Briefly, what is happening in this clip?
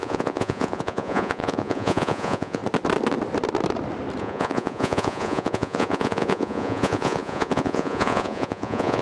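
Aerial fireworks shells bursting in a dense, rapid barrage of bangs and crackling.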